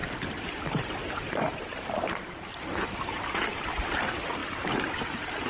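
Footsteps on leaf litter and loose creek stones, about two uneven steps a second, over the steady running of a small mountain creek.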